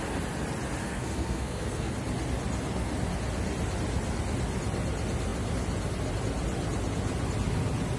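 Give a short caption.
Seed sieving and cleaning machine running, with a steady, loud noise of its motor and vibrating screen as seed flows across the deck.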